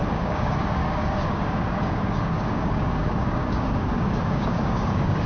Sounds of water from the rain and traffic.
New York, USA, August 2019